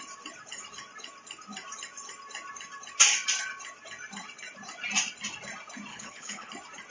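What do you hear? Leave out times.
Automatic agarbatti (incense stick) making machine running, its feed and extruding mechanism clicking fast and evenly, with a steady whine through the first two thirds.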